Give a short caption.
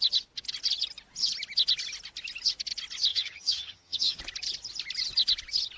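House sparrows chirping.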